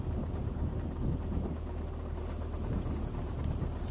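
A boat's engine running steadily, a low even drone.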